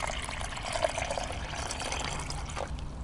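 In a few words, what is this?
pouring water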